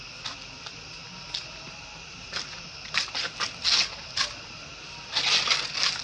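Dry leaf crackling and rustling in short clustered bursts as a young monkey grabs it and carries it, after a few light clicks.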